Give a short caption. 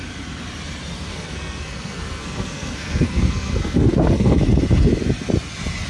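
Steady drone of the blower that keeps the bouncy castle inflated.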